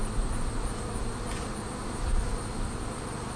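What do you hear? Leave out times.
Honey bees buzzing steadily around busy hives.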